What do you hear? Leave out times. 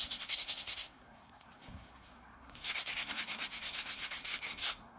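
Metal watch bracelet being sanded by hand on sandpaper.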